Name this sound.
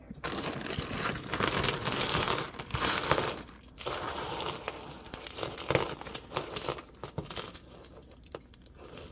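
plastic bag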